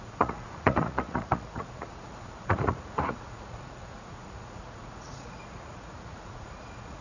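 Swivel boat seat knocking and clattering against the plastic hull of a Bass Raider 10E boat as it is set in place. There is a quick run of knocks about half a second in and a few heavier ones around two and a half seconds in.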